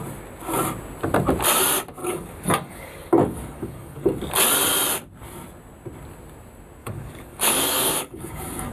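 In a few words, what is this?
cordless drill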